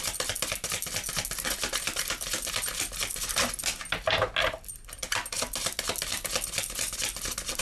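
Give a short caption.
A deck of Kipper fortune-telling cards being shuffled by hand: a long run of fast, crisp card flicks broken by a few short pauses, with a few louder slaps along the way.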